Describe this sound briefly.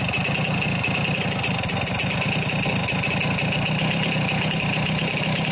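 Romet Ogar 200 moped's Czech-built 50 cc two-stroke engine, just kick-started and running cold.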